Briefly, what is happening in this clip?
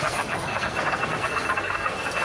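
Freight train of covered hopper cars rolling slowly past, wheels rumbling and clicking on the rails.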